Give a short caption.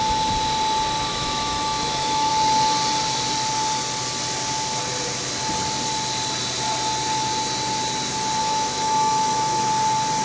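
Plastic recycling pelletizing line running: steady machinery noise of extruder and motors with a constant high whine.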